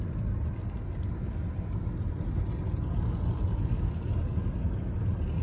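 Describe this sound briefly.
Car driving at speed, heard from inside the cabin.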